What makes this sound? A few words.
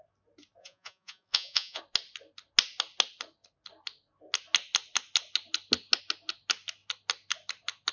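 hand claps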